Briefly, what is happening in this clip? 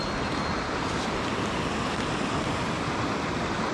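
Steady rushing of a small mountain creek tumbling over little cascades.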